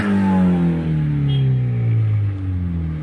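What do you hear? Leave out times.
BMW Z4 roadster's engine with a modified exhaust, revved from idle.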